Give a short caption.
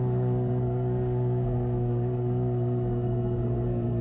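Yamaha FZ6 inline-four engine through a Dominator aftermarket exhaust, running under way.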